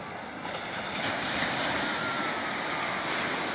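Sea waves breaking and washing up onto a sandy beach in a steady hiss of surf, which swells a little about half a second in.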